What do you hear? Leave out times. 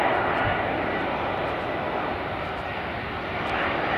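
Airbus A330-243 jet airliner's Rolls-Royce Trent 772 turbofans on final approach: a rushing engine noise with a faint steady whine that grows steadily louder as the aircraft comes closer.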